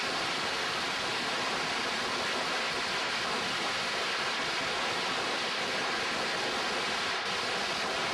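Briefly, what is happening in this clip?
Firecrackers going off on the pavement in a long, dense, unbroken crackle of rapid bangs.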